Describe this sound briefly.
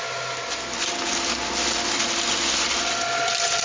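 Miso-marinated Spanish mackerel fillet frying on cooking paper in a pan, sizzling and crackling.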